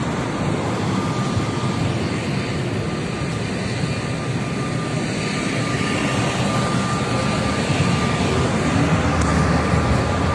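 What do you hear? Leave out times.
Tatra KT3UA tram running along the platform, with a steady high whine through most of it over the rumble of the car.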